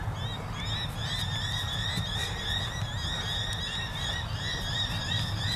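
A chorus of animal calls: many short chirps repeating rapidly and overlapping, high-pitched, over a steady low rumble.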